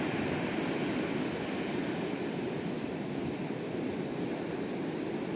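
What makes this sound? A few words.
ocean waves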